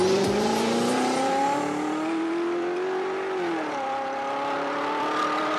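Car engine accelerating, its pitch rising steadily for about four seconds, then dropping and holding lower before fading out near the end.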